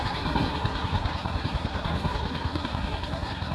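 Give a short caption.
Dongfeng 12 hp power tiller's single-cylinder diesel engine running steadily under load while its rotary tiller churns dry soil.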